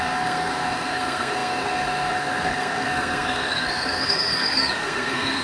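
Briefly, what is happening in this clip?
Crankshaft grinding machine running with a steady whine as it grinds a Massey Ferguson tractor crankshaft.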